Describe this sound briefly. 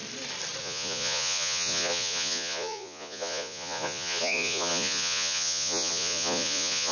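Roasted pork pieces sizzling in a hot wok while a wooden spatula stirs and turns them.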